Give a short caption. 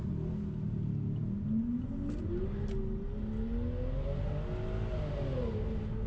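Straight-piped 6.0-litre V12 of a BMW E66 760Li accelerating.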